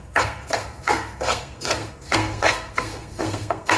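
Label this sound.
spoon stirring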